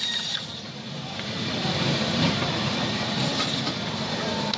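Electric band saw running as its blade cuts through a large fish, with a steady faint whine. The cutting noise eases about half a second in and picks up again briefly later.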